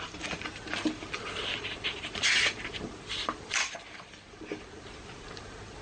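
Handling noise of a paper tear-off calendar: irregular rustles of paper and hands, with one sharp click about four seconds in.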